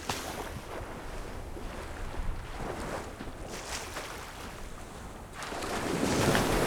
Soundscapes > Nature
WATRSurf-Gulf of Mexico Offshore, Waistdeep in Gulf, breaking waves, strong surf 545AM QCF Gulf Shores Alabama Zoom H3VR
4-channel surround audio, Waist-Deep in gulf of mexico with strong surf.
wind, field-recording, surf, beach